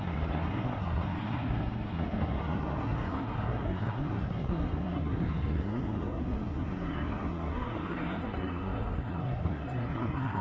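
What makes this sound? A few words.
jet airliner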